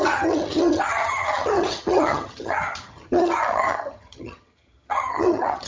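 Tibetan Mastiff barking loudly and repeatedly: about eight drawn-out barks in a row, with a short break a little after halfway.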